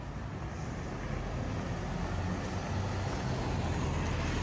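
Street traffic noise: a steady hum of road vehicles that grows gradually louder through the second half, as of a car drawing near.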